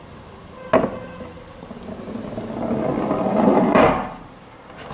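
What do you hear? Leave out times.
Wooden double cone set down on sheet-metal rails with a sharp knock.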